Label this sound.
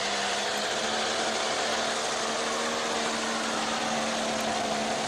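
tractor engine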